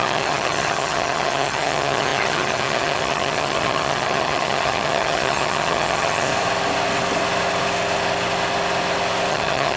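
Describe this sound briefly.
Mortar plaster spray machine running steadily while cement mortar is sprayed through its hose and air-fed spray gun.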